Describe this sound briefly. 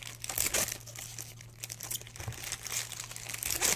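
Shiny trading-card pack wrappers (2017 Topps Chrome baseball packs) crinkling and tearing as packs are ripped open one after another, in many short crackly bursts over a steady low hum.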